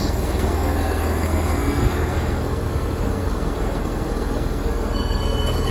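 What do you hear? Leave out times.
Great Western Railway Turbo diesel multiple unit pulling into the platform, its underfloor diesel engines running with a steady low drone under wheel and rail noise.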